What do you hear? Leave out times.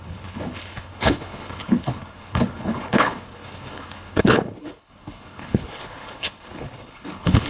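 Handling noises: scattered taps and knocks.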